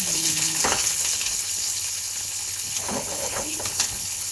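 Raw meat dropped into a hot frying pan on a gas stove, sizzling as it hits. The sizzle starts suddenly and then holds steady, with a sharp click about four seconds in.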